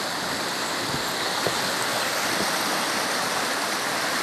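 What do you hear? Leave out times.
The Una river rushing steadily, a constant wash of water noise.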